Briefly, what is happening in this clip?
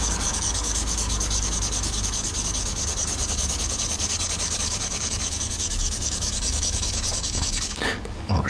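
Pencil rubbing steadily across sketchbook paper in continuous back-and-forth strokes, colouring in a drawing.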